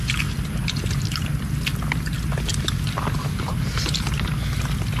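People eating: scattered small clicks and chewing sounds over a steady low rumble.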